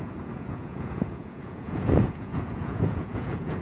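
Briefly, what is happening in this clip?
Gusty wind with rain: a deep rushing noise that swells and eases in gusts.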